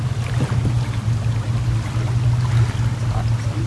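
River water lapping and trickling around a canoe, with a steady low hum underneath.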